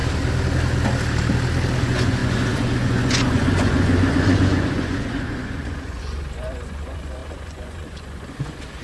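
Safari vehicle's engine idling with a steady low hum, fading away about five to six seconds in. There is a single click about three seconds in.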